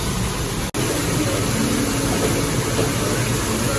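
Steady kitchen noise around a commercial deep fryer: hot oil sizzling over a low steady hum. The sound cuts out for an instant about a third of the way in.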